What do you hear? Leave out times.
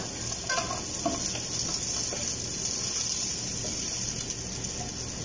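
Chopped garlic sizzling in hot olive oil in a frying pan, a steady hiss, while a wooden spatula stirs it with light scrapes and taps on the pan.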